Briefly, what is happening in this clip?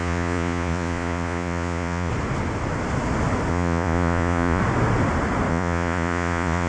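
Steady rushing of surf washing onto a sandy beach, mixed with wind on the microphone.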